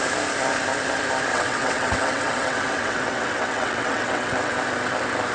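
Electric mixer grinder running steadily, its motor and blades grinding dry roasted flax seeds with a little salt into a coarse powder.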